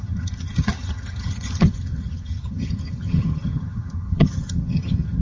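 Two sharp strikes about two and a half seconds apart, over a steady low rumble.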